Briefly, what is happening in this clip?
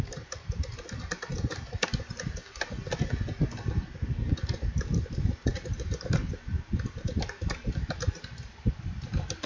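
Rapid, continuous typing on a computer keyboard: a dense run of key clicks with only brief pauses.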